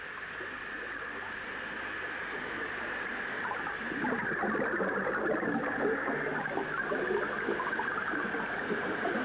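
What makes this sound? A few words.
bubbles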